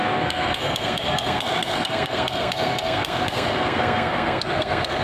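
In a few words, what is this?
hammer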